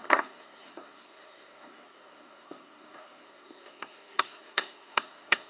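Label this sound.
knife chopping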